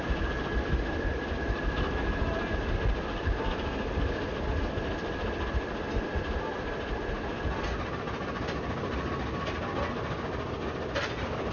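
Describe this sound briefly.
Steady running noise in the cab of steam locomotive 464.202 at speed, wheels clicking over rail joints.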